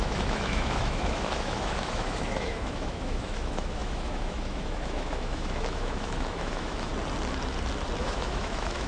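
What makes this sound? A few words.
wind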